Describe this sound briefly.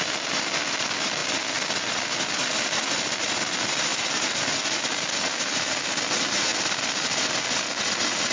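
Handheld stick fountain firework with titanium spark rain, burning with a steady, loud spraying hiss.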